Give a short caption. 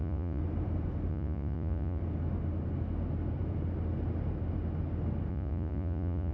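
Steady cabin noise of a Boeing 737-800 in cruise, heard inside the cabin at a window seat over the wing: the even drone of its CFM56-7B turbofans and rushing airflow, with a strong low hum.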